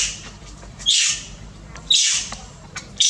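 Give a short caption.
Young long-tailed macaque screaming in pain while its leg wound is cleaned.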